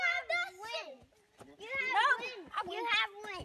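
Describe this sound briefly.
Children's voices.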